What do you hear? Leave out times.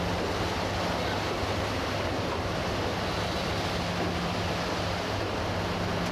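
Steady rushing noise of rain and wind on the microphone, with a steady low hum underneath.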